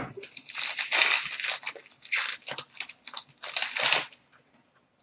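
A hockey card pack's shiny wrapper being torn open and crinkled by hand, in a series of irregular crinkling bursts that stop a little past four seconds in.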